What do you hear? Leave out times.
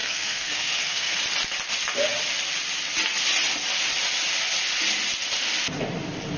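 Cubed potatoes frying in hot oil in a metal kadai.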